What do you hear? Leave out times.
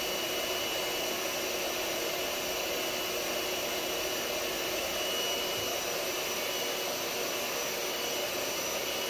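Electric hand mixer running steadily at one speed with an even motor whine, its beaters whipping eggs in a glass bowl as the mixture foams up.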